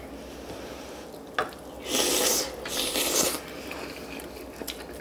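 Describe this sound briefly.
Close-up eating sounds: chewing and biting.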